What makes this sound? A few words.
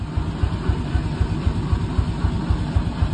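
power hammer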